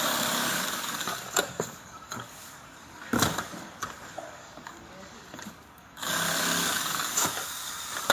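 A power screwdriver runs in two steady stretches of about two seconds each, one at the start and one near the end, driving screws into an office chair's parts. Between them come sharp knocks, the loudest about three and a half seconds in, as the chair parts are handled.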